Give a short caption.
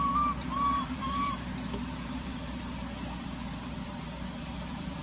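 Birds calling over a steady low hum: a quick run of five short high chirps.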